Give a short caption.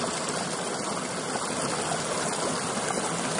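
A small woodland stream running over rocks in a short cascade.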